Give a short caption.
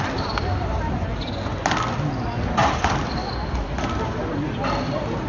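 A squash rally.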